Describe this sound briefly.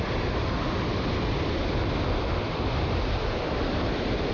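Surf washing in over a shallow beach with a steady rush, mixed with wind buffeting the microphone.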